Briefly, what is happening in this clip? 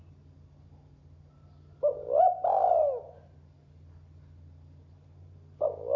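Spotted dove cooing.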